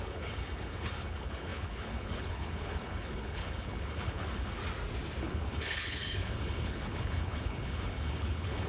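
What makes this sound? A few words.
freight train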